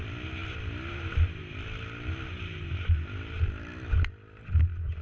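Dirt bike engine revving up and falling back again and again as it rides across sand, with wind rushing on the helmet-mounted microphone. About four seconds in the engine note drops away, with a sharp knock and then a heavy thump as the bike crashes.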